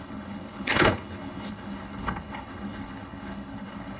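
One sharp metallic clank about a second in, then a small click, as a claw hammer and steel rod are levered against a screw driven into an engine's crankshaft seal to pry the seal out.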